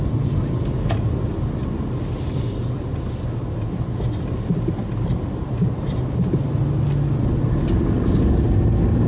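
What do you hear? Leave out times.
Inside the cabin of a Mercedes-Benz C300 driving in traffic.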